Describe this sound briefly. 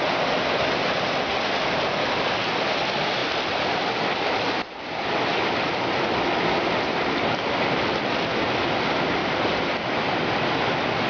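Ocean surf washing over and between coastal rocks into a rocky tide pool: a steady, dense rush of churning seawater.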